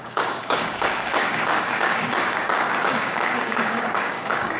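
Audience applauding, with one nearby person's claps standing out at about three a second over the general clapping, easing off near the end.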